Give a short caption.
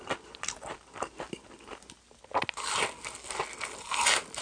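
Close-miked crunching and chewing of a panko-breaded deep-fried piece, bite after bite, its crisp crust crackling loudly.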